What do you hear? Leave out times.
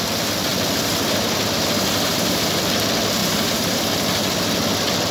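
Diesel-engined paddy thresher running steadily while threshing rice: a loud, even mechanical noise with a steady low engine hum underneath.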